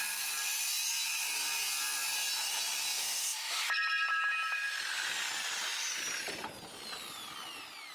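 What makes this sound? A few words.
angle grinder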